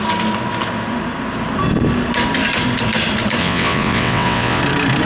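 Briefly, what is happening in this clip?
Level-crossing barrier booms coming down to the sound of the crossing's warning bells, which give short repeated tones.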